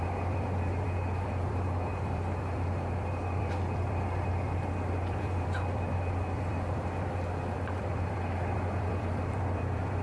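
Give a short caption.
A steady low hum, even in pitch and level throughout, over a faint wash of background noise.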